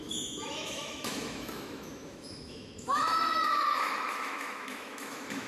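Badminton rally on a wooden indoor court: sharp racket-on-shuttlecock hits and brief high shoe squeaks, echoing in the hall. About two and a half seconds in, a loud, high-pitched shout starts suddenly and lasts a second or two.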